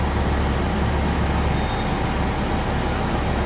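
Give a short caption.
Inside the cabin of a 1992 Neoplan AN340/3 bus with a Detroit Diesel Series 60 engine.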